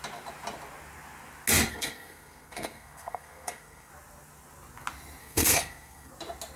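Small pliers and the parts of a metal mini USB fan knocking and clicking as the fan is taken apart by hand: two sharper knocks, about one and a half and five and a half seconds in, with light ticks between.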